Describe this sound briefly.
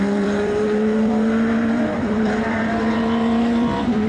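Engines of two circuit racing cars, a 1996 Renault Laguna BTCC touring car and a BMW E30 Group H hillclimb car, running at racing pace.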